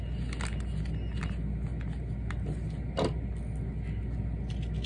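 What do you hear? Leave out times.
Hands handling a paper ribbon and scissors over a steady low hum, with faint small ticks.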